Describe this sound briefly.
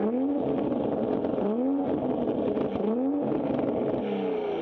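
BMW M340i's 3.0-litre turbocharged B58 inline-six breathing through an AWE Resonated Touring Edition exhaust with an aftermarket downpipe.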